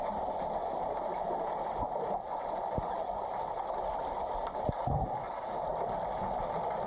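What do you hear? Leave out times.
Muffled underwater noise picked up by a submerged camera: a steady even hiss, broken by a few dull low thumps.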